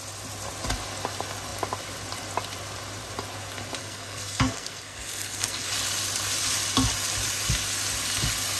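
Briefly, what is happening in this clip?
Chopped onion and carrot frying in oil in a pan, sizzling, while a spatula stirs and knocks against the pan.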